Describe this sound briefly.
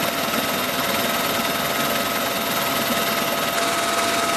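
A UH-1Y Venom helicopter's turbine engines and rotor running steadily in flight, with a constant high turbine whine over the rotor noise.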